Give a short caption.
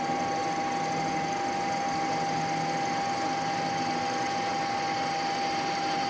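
CNC lathe turning an aluminium cone, the tool cutting in passes both ways without retracting, over a steady machine whine.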